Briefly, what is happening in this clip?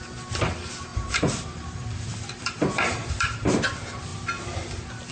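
Hand screwdriver turning a small screw into a sheet-metal piece clamped in a bench vise: faint, scattered metallic clicks and taps.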